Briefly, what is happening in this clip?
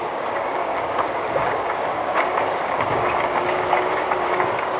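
A VW T5 van heard from inside the cabin, crawling over a rough gravel track: the engine runs low under a steady hum, with tyres crunching on stones and scattered knocks and rattles as the van jolts over the ruts.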